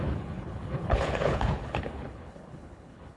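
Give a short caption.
Aerial firework shells bursting overhead.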